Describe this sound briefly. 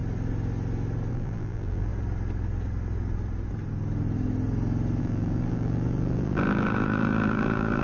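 2008 Victory Vision Tour's V-twin engine running steadily under way, the motorcycle cruising on the road.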